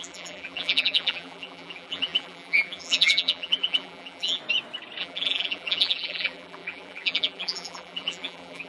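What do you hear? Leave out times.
European goldfinches chirping and twittering in rapid runs of high notes, with short sliding slurs, nearly without pause.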